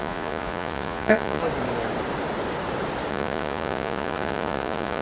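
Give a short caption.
Fast, high-pressure mountain river (the Kunhar) rushing over rocks and boulders in a steady wash of white-water noise.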